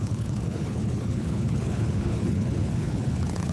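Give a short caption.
Motorcycle engines running close by, a dense, fast-pulsing low rumble.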